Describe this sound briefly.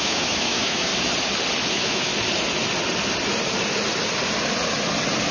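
Waterfall cascading over rock: a loud, steady rush of water.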